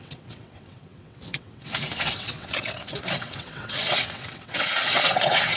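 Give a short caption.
Foil-lined paper sandwich bag crinkling and rustling as it is handled.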